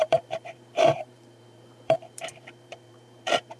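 Handling noise from the opened Kiev-6S camera body: several sharp clicks and light knocks, about a second apart, as the metal body is turned in the hands. A faint steady electrical hum sits underneath.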